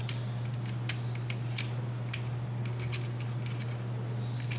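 Metal tweezers clicking lightly against the plastic steering wheel of a model car as it is turned: a handful of small, irregular clicks over a steady low hum.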